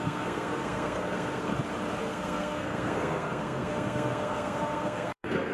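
Steady machinery hum and rushing water in a dock landing ship's flooded well deck, with a few level hum tones under the noise. The sound drops out for a split second about five seconds in.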